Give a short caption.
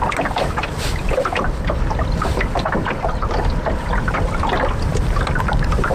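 Choppy water lapping and slapping against the hull of a small boat in irregular short splashes, with wind rumbling on the microphone.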